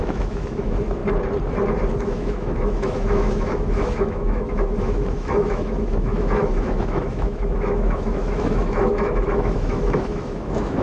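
Wind buffeting the microphone and water splashing against the hull of a sailboat under way, with a steady hum underneath.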